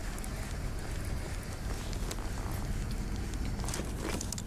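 Wind buffeting the microphone: a loud, steady low rumble that starts abruptly, with a few light knocks.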